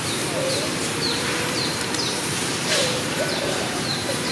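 Birds calling: a steady run of short, high chirps about two a second, with a lower sliding call twice, near the start and about three seconds in, over a soft background hiss.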